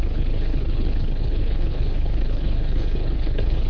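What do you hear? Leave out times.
Loud, steady rotor and engine noise inside the cabin of an AgustaWestland AW109 twin-turbine helicopter in flight: a constant deep drone with a few faint steady high tones above it.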